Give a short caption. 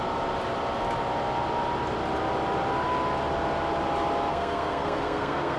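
Interior of a 2011 New Flyer Xcelsior XD40 city bus under way: its Cummins ISL9 inline-six diesel and Allison transmission running, with a steady whine that slowly drops and rises in pitch with road speed.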